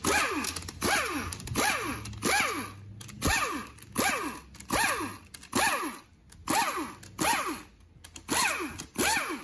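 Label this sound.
air ratchet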